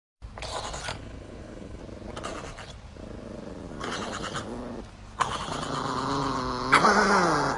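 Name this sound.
dog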